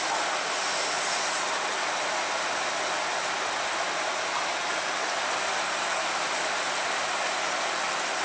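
Industrial degreasing parts washer with its spray system switched on: a steady hiss of liquid jets spraying inside the stainless-steel tank.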